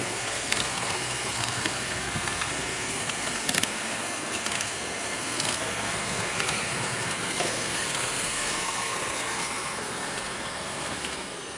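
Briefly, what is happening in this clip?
Arnold N-scale model of a Renfe series 440 electric unit running along layout track: a steady running noise with occasional short clicks.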